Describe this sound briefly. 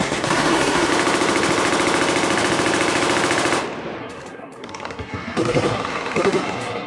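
Massed machine-gun fire from the firing line, many automatic weapons shooting at once so the shots run together into a continuous barrage.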